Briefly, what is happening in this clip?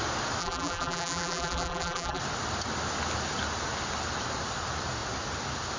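Steady rushing background noise with a low rumble underneath, broken by a few faint clicks.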